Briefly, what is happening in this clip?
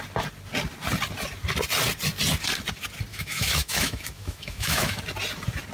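Irregular crinkles and sharp clicks of card and plastic packaging being handled.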